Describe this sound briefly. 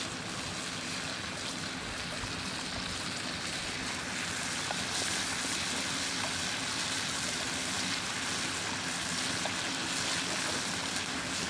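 Steady sizzling and bubbling of spaghetti and bolognese sauce cooking in a pan over a wood fire, with a few sharp clicks.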